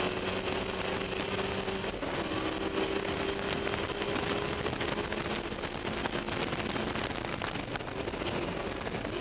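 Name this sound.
car engine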